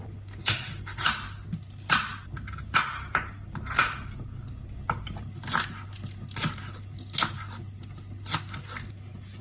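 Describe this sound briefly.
Kitchen knife cutting through a tomato and spring onions onto a wooden cutting board.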